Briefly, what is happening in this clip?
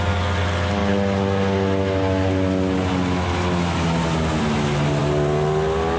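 Engine of a corn binder running under load as corn stalks feed through, its pitch dipping and recovering.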